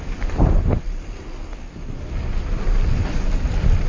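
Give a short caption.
Wind buffeting the microphone of a camera on a mountain bike riding fast down a dirt trail, over the rolling noise of the tyres and the rattle of the bike.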